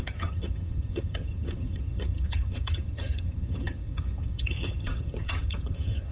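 Chopsticks and a metal spoon clicking against a plate as food is picked up: irregular clicks spread through the whole stretch.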